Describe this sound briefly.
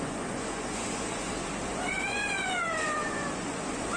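Cat meowing while held up for examination: three long, drawn-out meows, each falling in pitch.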